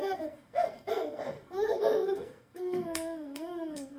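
Baby laughing in short bursts, then a longer drawn-out vocal sound whose pitch slowly falls.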